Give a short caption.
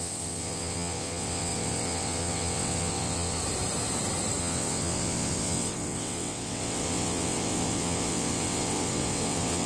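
Cabin noise of a light propeller aircraft rolling out on the runway after landing.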